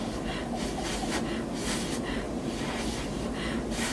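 A woman blowing soft, repeated puffs of breath onto a strip of false eyelashes, to make the lash glue set faster.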